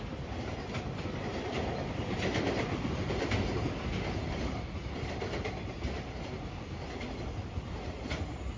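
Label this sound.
freight train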